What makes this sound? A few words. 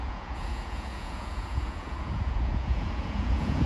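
diesel train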